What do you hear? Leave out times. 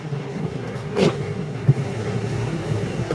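Steady low hum of an airliner cabin's air conditioning and ventilation.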